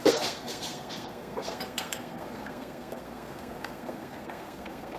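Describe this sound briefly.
Metal spoon and plastic headspace tool clinking and scraping against glass mason jars as relish is spooned in.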